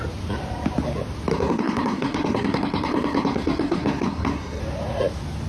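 Shoebill clattering its bill: a rapid, even run of hard clacks, about ten a second, lasting about three seconds and starting a second in.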